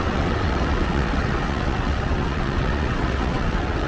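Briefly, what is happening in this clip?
Steady road traffic noise: a continuous low rumble with no single vehicle standing out.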